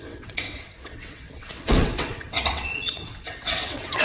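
Metal spatula scraping and tapping on a plate while lifting a small cake square, with light clicks, faint squeaks and one louder knock about two seconds in.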